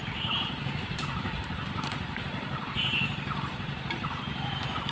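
Hens pecking grain from a clay feeding bowl: scattered light clicks over a steady low rumble, with two short high chirps, about half a second in and about three seconds in.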